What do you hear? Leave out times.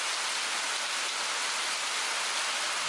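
Steady heavy rain falling during a thunderstorm.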